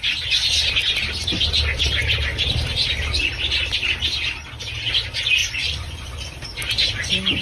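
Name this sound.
budgie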